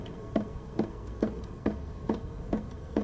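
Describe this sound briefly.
Kitchen tap dripping into a stainless steel sink.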